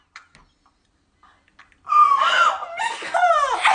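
A girl shrieking loudly in shock at her hair being cut, in long sliding cries that start about halfway through. Before that there are only a few faint clicks.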